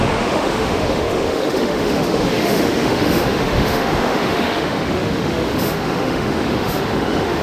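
Ocean surf washing up the beach, with wind rumbling on the microphone, and a few short high ticks.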